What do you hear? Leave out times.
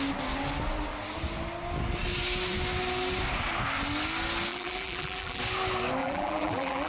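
Drift car sliding through a corner with its engine revving hard, the pitch climbing and dropping again and again with the throttle. Long stretches of tyre squeal run over it.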